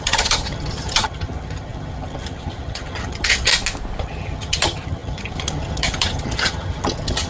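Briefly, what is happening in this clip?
Kitchen shears snipping and crunching through the shell of a parboiled Florida spiny lobster tail.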